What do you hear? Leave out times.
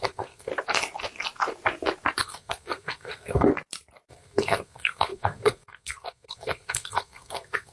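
A person chewing a mouthful of soft steamed bun, with irregular mouth clicks and smacks and a couple of short pauses.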